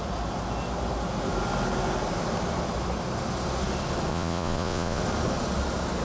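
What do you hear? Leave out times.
A scooter riding along, a steady low rumble of motor and road.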